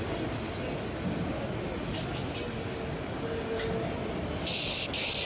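Autorack freight cars rolling past close by: a steady loud rumble of steel wheels on rail with a faint on-and-off whine of wheel squeal. A few clacks sound midway, and a high hiss joins about four and a half seconds in.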